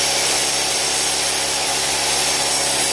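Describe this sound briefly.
Electric power drill boring a hole through a wall for the air conditioner's pipes, running steadily under load.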